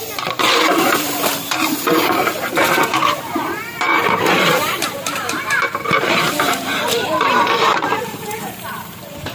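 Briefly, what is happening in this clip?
Mutton and chilli masala being stirred in a large metal pot with a long-handled ladle.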